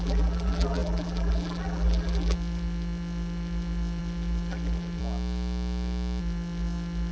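Loud, steady 60 Hz mains hum with a buzzy ladder of overtones: ground-loop noise induced into the recording by powering the camera from its AC adapter.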